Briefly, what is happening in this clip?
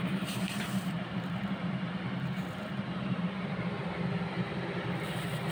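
Induction cooktop's cooling fan running with a steady low whirring hum.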